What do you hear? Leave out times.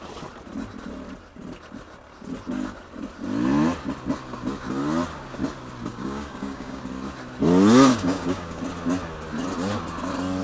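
Beta RR 300 two-stroke single-cylinder enduro engine under the rider's throttle, revving up in short sharp surges and dropping back.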